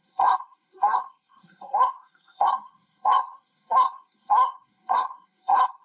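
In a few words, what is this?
waterhen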